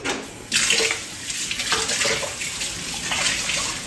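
Water running from a kitchen tap into the sink as hands rinse something under it: a steady hiss of running water that grows a little louder about half a second in.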